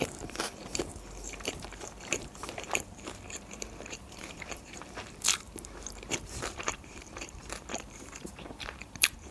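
Close-miked chewing of a large mouthful of sushi roll: a steady run of short, wet crunching and clicking mouth sounds. Two louder crunches stand out, one about halfway through and one a little over eight and a half seconds in.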